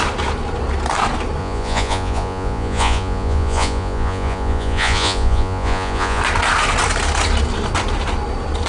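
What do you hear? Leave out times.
Raw cabbage leaves torn apart by hand into a stainless-steel bowl.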